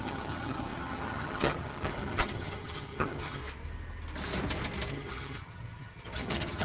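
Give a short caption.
Natural-gas automated side-loader garbage truck running while its hydraulic arm grabs, lifts and dumps wheelie carts: steady engine rumble, a rising and falling hydraulic whine, and repeated clattering knocks of the carts against the arm and hopper.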